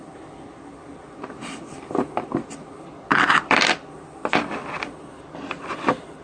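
Small plastic toy figures and props being handled and set down on a wooden tabletop: a scattering of light clicks and taps, the loudest pair about three and a half seconds in.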